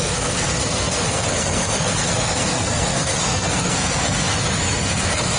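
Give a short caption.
Waterfall pouring down onto rocks, heard from right beside the falling water: a loud, steady rush of water.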